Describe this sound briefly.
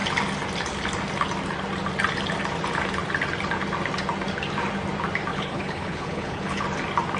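Meat grease dripping and trickling from a tipped meatloaf pan into a small cup, in small irregular drips over a steady low hum.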